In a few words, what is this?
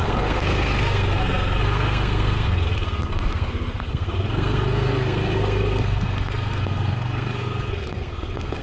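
motorcycle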